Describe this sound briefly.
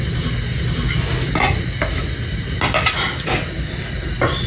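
Metal spoon clinking and scraping against a large enamel bowl of pilaf: four or five sharp clinks with brief ringing.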